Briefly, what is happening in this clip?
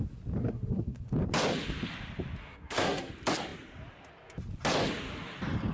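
Gunfire: scattered shots and short volleys.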